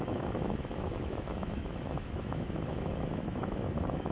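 Steady low rumble of a vehicle moving slowly, with wind on the microphone.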